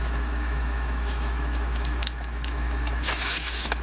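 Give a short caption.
A small cardboard box being opened by hand: scratchy rustling and clicks of the lid flap and cardboard insert.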